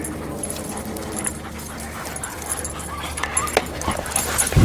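East German working-line German Shepherds whining. From about three and a half seconds in there are sharp knocks and scuffs of the camera being handled while climbing onto a rock: one loud sharp click, then a low thump near the end.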